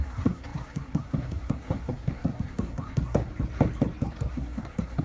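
A small pointed digging tool scraping and chipping at a fossil dig brick in quick, even strokes, about five a second.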